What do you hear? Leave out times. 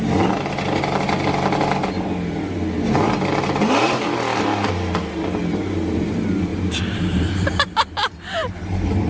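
Ford pickup truck engine idling loudly through a modified, loud exhaust and revved a few times, the pitch rising and falling with each blip.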